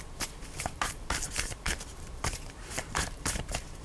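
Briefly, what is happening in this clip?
Tarot deck being shuffled by hand.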